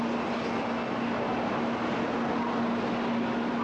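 300 series Shinkansen train moving past at close range, a steady rushing of wheels and running gear with a steady low hum underneath.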